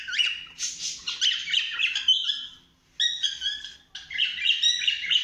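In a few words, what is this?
cockatiel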